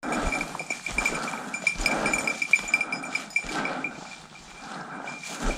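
Small bell on an English setter's collar tinkling in irregular little jingles as the dog moves about, over uneven rustling.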